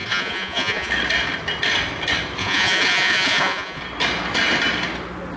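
Metal-on-metal scraping and clattering with irregular clicks, typical of hand tools and a metal drain basin being worked under a car while the oil filter is loosened. It starts about a third of a second in, is loudest around the middle, and dies down near the end.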